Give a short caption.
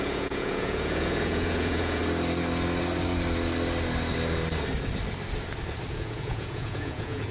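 Outboard motor pushing a canoe, running steadily.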